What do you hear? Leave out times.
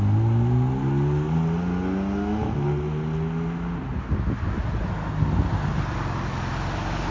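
Porsche 718 Cayman GT4 flat-six idling steadily.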